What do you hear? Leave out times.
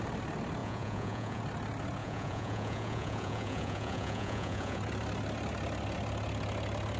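Caterpillar diesel engine of a 2007 Peterbilt 386 semi tractor idling steadily with an even low hum.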